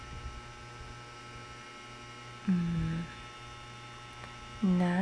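Steady low electrical mains hum with a high whine. About halfway through, a short flat-pitched hum from a voice breaks in, and a person's voice starts near the end.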